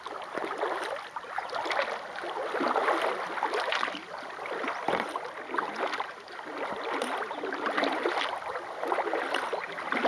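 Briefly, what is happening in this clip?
Kayak paddle strokes on calm water: the water swishes and splashes in repeated swells as the blades dip and pull, with many small sharp ticks of dripping or splashing water.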